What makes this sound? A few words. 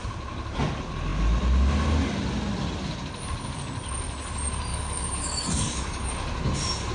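garbage truck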